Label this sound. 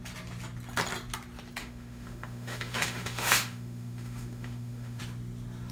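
bedding rustle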